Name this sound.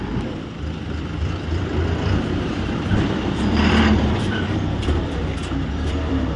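truck engine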